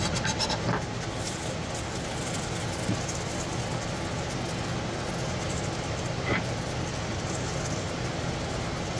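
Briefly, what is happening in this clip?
A hand scraper scraping chemically softened old finish off a carved wooden trim piece.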